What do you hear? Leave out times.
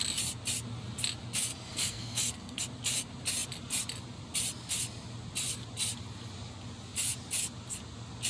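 An aerosol can of chrome spray paint hissing in short, rapid pulses as paint is misted onto a brake caliper.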